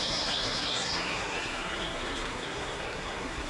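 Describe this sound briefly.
Flowing river water, a steady rush that swells louder a few times, with short high bird chirps and calls scattered over it.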